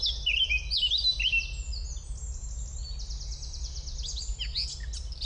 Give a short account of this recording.
at the edge of park Pszczelnik, Eurasian black cap (Mönchsgrasmücke in german) in tree above me, quite unimpressed of my presence, (Sony PCM D50, DPA4060)